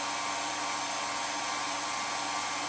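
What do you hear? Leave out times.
Film projector running: a steady whir of its motor and fan with a constant hum in it.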